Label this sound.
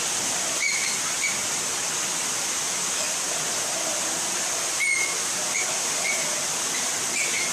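animal calls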